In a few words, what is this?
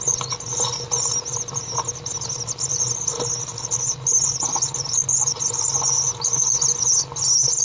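swiftlet chick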